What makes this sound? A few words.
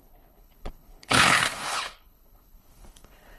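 power driver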